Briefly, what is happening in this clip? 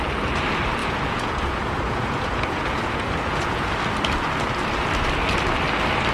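Steady rain falling on a rooftop: a faint, even hiss with scattered light drop ticks.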